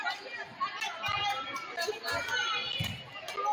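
Indistinct chatter of girls' voices and spectators echoing in a school gymnasium, with a few short sharp knocks.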